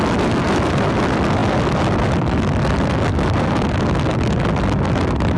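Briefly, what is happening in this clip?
Motorcycle riding at highway speed: a steady, loud rush of wind buffeting the handlebar-mounted microphone over the running engine.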